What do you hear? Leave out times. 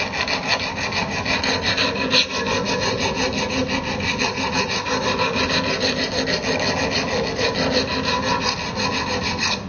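A hand file rasping in quick, even strokes along the edges of a 1084 high-carbon steel knife blank, chamfering them round.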